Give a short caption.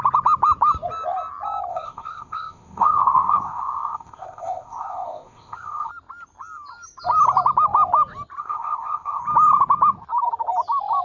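Zebra dove (perkutut) cooing: a run of phrases, each a quick burst of staccato notes with short pauses between phrases.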